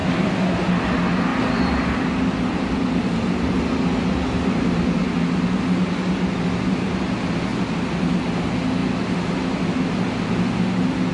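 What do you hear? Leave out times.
A Seoul Subway Line 7 train pulls into the station behind the platform screen doors and comes to a stop, with a steady low electrical hum that grows louder as it draws alongside.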